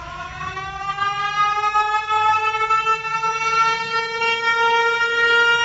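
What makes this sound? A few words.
siren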